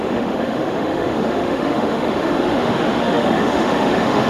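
Distant approaching Class 66 diesel freight locomotive, a steady rumble that grows louder throughout.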